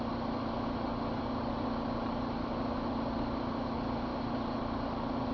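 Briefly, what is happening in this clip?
2019 Volvo D11 inline-six diesel truck engine idling steadily, heard up close at the open engine bay, with no change in speed.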